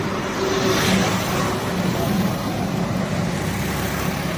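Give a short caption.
Roadside highway traffic.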